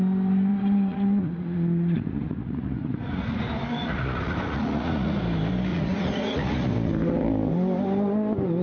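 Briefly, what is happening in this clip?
Ford Fiesta R5 rally car's turbocharged 1.6-litre four-cylinder engine revving hard at speed, its pitch climbing and dropping back sharply at each gear change, several times over.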